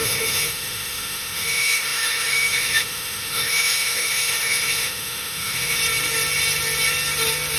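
Dental handpiece with a fissure bur running with a steady whine, cutting into a model upper incisor in four stretches of one to two seconds each.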